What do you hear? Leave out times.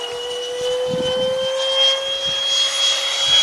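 Electric ducted fan of a model F-22 Raptor jet (Wemotec Midi Fan driven by a Mega brushless motor) whining steadily as the model flies.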